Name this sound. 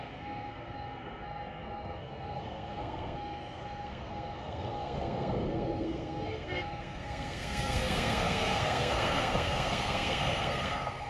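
train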